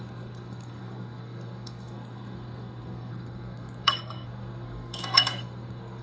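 Metal fork clinking against a glass mixing bowl and ceramic baking dishes while lifting out zucchini noodles: one clink at the start, then a few more in the second half, the loudest cluster about five and a half seconds in. A steady low hum runs underneath.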